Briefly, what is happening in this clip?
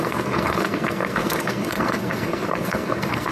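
A pot of vegetable soup boiling, the broth bubbling steadily with frequent small irregular pops, while a plastic spatula stirs the sliced gourd.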